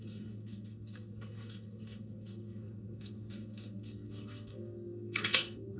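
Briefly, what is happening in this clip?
Perfume atomizer sprayed over and over in quick short hisses, many in a row.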